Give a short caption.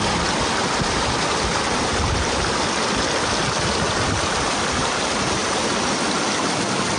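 Alpine mountain stream rushing and splashing over rocks in a steady, even rush.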